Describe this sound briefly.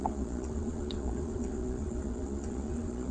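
Steady low electrical hum with a few faint, small clicks.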